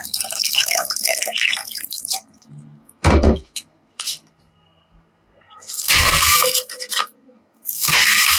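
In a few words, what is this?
knife cutting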